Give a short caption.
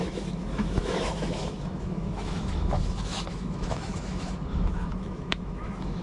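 Handling of fabric storage bags: rustling cloth and light scrapes.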